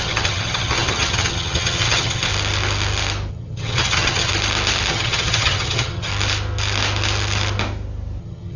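Stick-welding arc crackling with the current set slightly too low for the electrode. It cuts out for about half a second around three and a half seconds in, stutters briefly twice more, and stops shortly before the end. A steady low hum runs underneath.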